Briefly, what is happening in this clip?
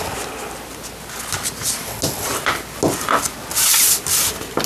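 Pre-scored cardstock being folded by hand along its score lines and pressed flat.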